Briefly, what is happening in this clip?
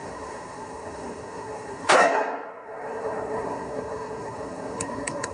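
A single shot from a Magnum Research BFR .45-70 revolver fitted with a muzzle brake.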